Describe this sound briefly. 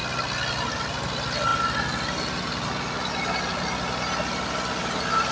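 New Holland tractor's diesel engine running steadily close by, a continuous fast, even beat as the tractor moves across the field.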